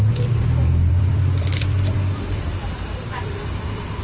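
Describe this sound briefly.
Mouth sounds of someone eating an ice cream cone.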